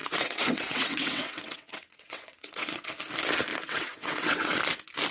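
Silvery anti-static plastic packaging bag crinkling as it is handled and opened, in uneven rustling bursts that are loudest about halfway through and again near the end.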